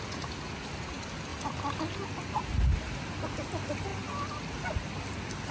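Poultry giving short, scattered calls, with a low thump about halfway through.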